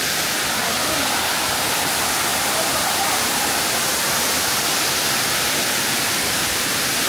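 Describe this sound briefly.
Waterfall water rushing steadily, an even hiss that does not let up.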